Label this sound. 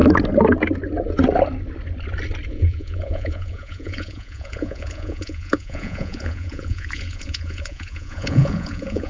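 water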